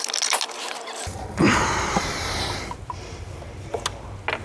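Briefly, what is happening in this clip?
Light metallic clicks and scraping of a small hand pick being worked inside the engine bay to hook out an old O-ring.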